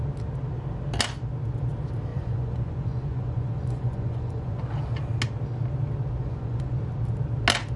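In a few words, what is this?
hum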